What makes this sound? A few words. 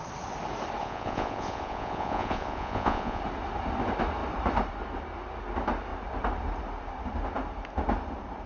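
train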